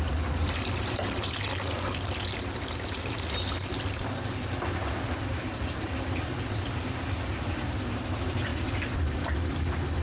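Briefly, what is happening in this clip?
Liquid being ladled, poured and stirred in large metal cooking pots of broth, with several short stretches of splashing and clatter over a steady low hum.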